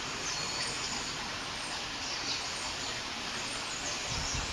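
Steady outdoor background hiss with birds chirping briefly now and then, and a short low rumble about four seconds in.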